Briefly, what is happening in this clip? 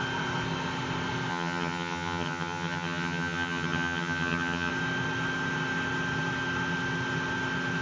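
A bee vacuum running steadily as its hose nozzle sucks honey bees off the comb, its motor giving an even whine with a constant high tone over a low hum.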